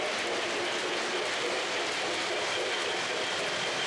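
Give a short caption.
O-gauge three-rail model freight train rolling past close by, its metal wheels clattering steadily over the track.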